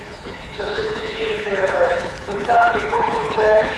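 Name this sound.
voices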